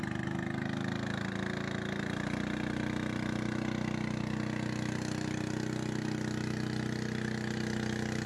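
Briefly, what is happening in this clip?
Boat engine running.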